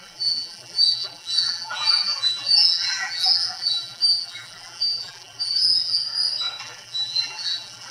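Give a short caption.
Pet parrot chirping and squawking on and off: quick runs of short, high chirps mixed with harsher calls.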